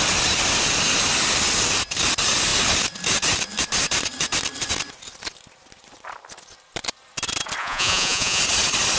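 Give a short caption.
Electric motor-driven abrasive wheel grinding a steel lathe bed way flat: a steady grinding hiss.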